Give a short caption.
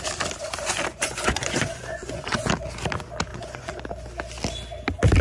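Paper instruction sheet rustling and crackling as it is unfolded and handled over an opened cardboard box.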